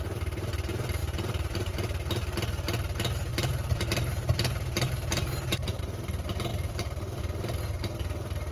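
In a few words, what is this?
motorcycle engine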